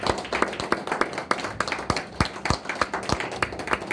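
Small club audience applauding: many separate hand claps, irregular and fairly sparse rather than a dense roar.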